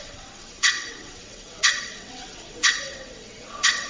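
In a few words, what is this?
timer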